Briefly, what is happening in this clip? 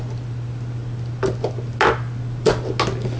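Irregular plastic clicks and rattles of an auxiliary contact block being fitted onto the front of a contactor and snapped into place, with a quick cluster of small clicks early and a few sharper single clicks later.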